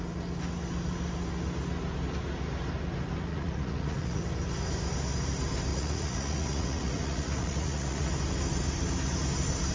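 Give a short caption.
Semi-truck's diesel engine running at low speed as the tractor backs the trailer toward a loading dock.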